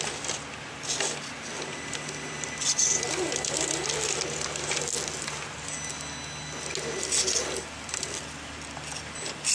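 Axial SCX10 radio-controlled scale crawler working over rock: its small electric motor and gearbox whine, the pitch wavering up and down in spells, with sharp clicks and scrapes of tyres on stone.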